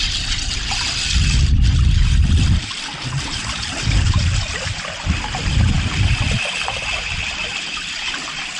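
River water trickling and running steadily, with low rumbles coming and going.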